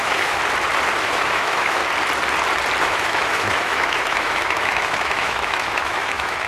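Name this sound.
audience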